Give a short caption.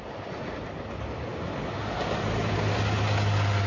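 JR Shikoku 2700 series diesel limited express passing.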